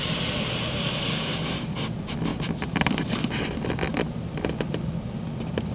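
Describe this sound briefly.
Steady hiss over a low hum.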